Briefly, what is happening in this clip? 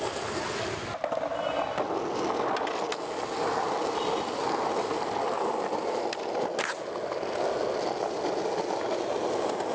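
Skateboard wheels rolling steadily over smooth concrete, with a few sharp clacks of the board against the ground now and then.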